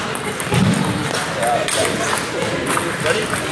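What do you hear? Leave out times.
Table tennis balls clicking sharply off bats and tables, many separate hits through the stretch, over indistinct chatter from around a large sports hall.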